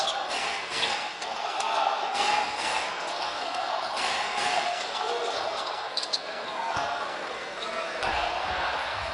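Live game sound of an indoor basketball game: the steady din of an arena crowd, with a basketball bouncing on the hardwood court in repeated sharp knocks.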